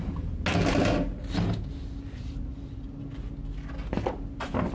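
Pages of a glossy magazine being opened and turned: a loud paper rustle about a second in, a smaller one just after, and two lighter page flicks near the end.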